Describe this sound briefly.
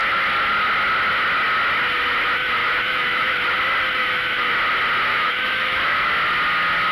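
Street stock race car's engine running hard at racing speed on a dirt oval, loud and steady, heard close from the car's own rear deck. The pitch stays level.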